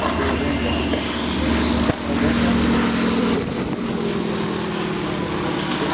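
WWII warbird's radial piston engine and propeller droning in flight overhead, the pitch slowly falling as it passes. A single sharp click comes about a third of the way in.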